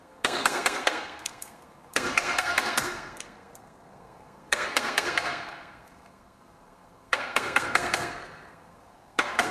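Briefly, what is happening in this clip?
Mallet driving a chisel into wood, chopping out the waste of a bridle joint.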